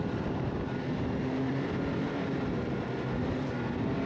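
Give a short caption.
A vehicle's engine running at a fairly steady speed during a ride, its hum wandering slightly in pitch over a steady rushing noise.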